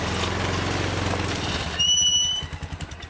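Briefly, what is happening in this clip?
A large vehicle's engine growing louder as it approaches.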